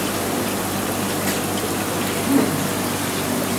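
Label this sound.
aquarium aeration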